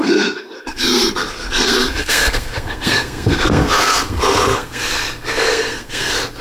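A man panting and gasping in quick, heavy breaths, about three a second, with a thump about three and a half seconds in.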